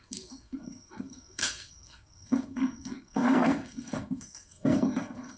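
Hand-tool handling on a cardboard sheet: a steel ruler and try square knocking and sliding on the cardboard with a couple of sharp clicks, and a pencil scratching a line across the cardboard about halfway through.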